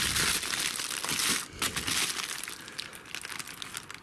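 Crinkling and rustling of the packaging of a firework dummy being handled. The rustling is heaviest in the first couple of seconds, then thins to scattered light crackles and clicks.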